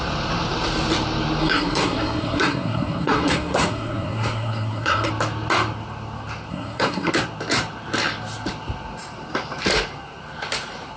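Irregular sharp clicks and plastic knocks from a screwdriver working the bottom-panel screws of a Qanba Obsidian arcade stick's plastic case, and from the case being turned and handled, with a duller thud about nine and a half seconds in.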